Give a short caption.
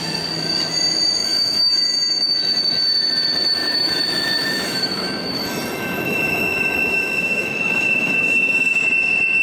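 Freight train tank cars rolling past with their wheels squealing on a curve: a high steady squeal.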